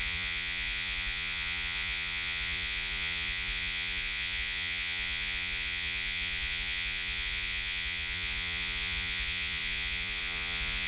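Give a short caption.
Sportbike cruising steadily at road speed: a loud, even wind rush over the rider-mounted microphone, with a faint engine note underneath that slowly rises in pitch a couple of times.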